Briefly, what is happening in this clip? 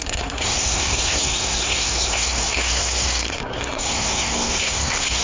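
Aerosol spray-paint can hissing in long strokes, broken by short pauses between them.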